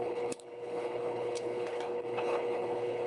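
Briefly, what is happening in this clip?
Sewing machine running with a steady hum while stitching through thick leather, stopping briefly a few times.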